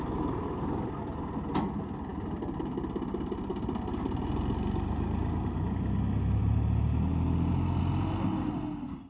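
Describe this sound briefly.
Massey Ferguson 9500 tractor's diesel engine running steadily under load while pulling a cultivator through soil.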